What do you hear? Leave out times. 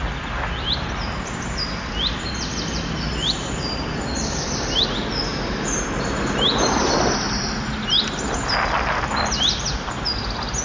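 Small birds chirping over and over, with short quick downward-sweeping calls, over a steady background of road traffic. Cars pass now and then.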